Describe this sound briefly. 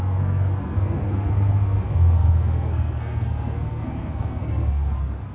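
Toyota MK5 Supra's engine and exhaust running at low revs as the car rolls slowly by, a low rumble that swells and eases.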